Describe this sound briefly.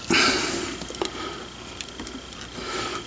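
Hand-stitching leather: scattered light clicks and taps of steel needles and fingers against the rifle's metal lever, with soft rustling of thread being drawn through the leather.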